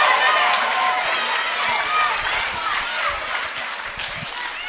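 An audience's many overlapping voices, cheers and chatter for a graduate called to the stage, fading steadily away over several seconds.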